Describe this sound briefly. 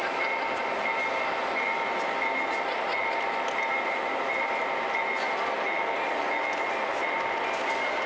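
O gauge three-rail model diesel locomotive running steadily along the track, over a continuous background of voices talking.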